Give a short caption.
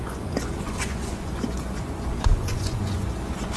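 Close-miked biting and chewing of pepperoni pizza, with small wet mouth clicks and smacks throughout.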